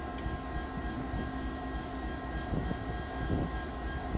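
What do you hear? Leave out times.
EMD SD75I locomotive's 16-cylinder two-stroke diesel running steadily with a low rumble and steady whining tones, after being fired up again by its SmartStart automatic start system. A few short louder swells come and go, and there are three faint sharp clicks.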